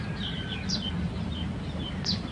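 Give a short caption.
Birds chirping faintly.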